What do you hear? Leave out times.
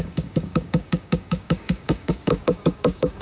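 A wooden rolling pin beats beef slices wrapped in plastic on a wooden stump, flattening the meat.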